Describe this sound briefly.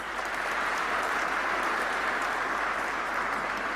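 Audience applauding.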